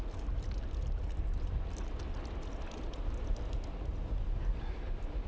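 Wind buffeting the microphone: a loud, gusting low rumble that covers everything else.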